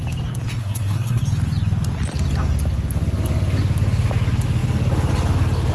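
A macaque's fingers picking and parting through hair right by the microphone, making small crackling scratches and clicks, over a steady low rumble that grows louder about a second or two in.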